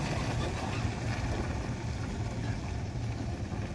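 Diesel dump truck engine running steadily as the truck crawls through deep mud.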